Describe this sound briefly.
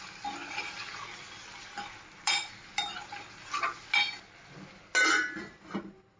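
Steel spoon stirring broad beans and tomatoes in an aluminium pot, with repeated sharp knocks and scrapes of the spoon against the pot's sides over a faint sizzle of the vegetables frying.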